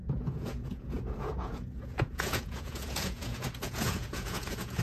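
Tissue paper rustling and crinkling in irregular bursts as it is unfolded inside a cardboard gift box.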